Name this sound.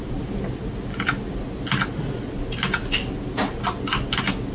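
computer keyboard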